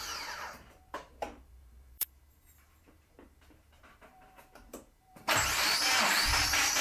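Subaru EJ251 flat-four cranking on the starter motor for a compression test, with a rhythmic whine that rises with each compression pulse. It dies away about a second in. A few light clicks and one sharp tick follow, then cranking starts again abruptly near the end.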